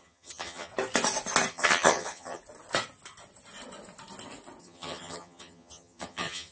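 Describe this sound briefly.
Aluminium drink can clattering and tapping on a wooden floor as a sun conure pushes and pecks it along with its beak.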